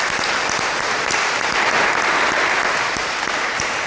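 Congregation applauding: dense clapping that thins out and fades toward the end.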